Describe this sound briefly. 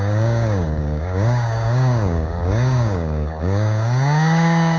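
Two-stroke chainsaw working in oak wood.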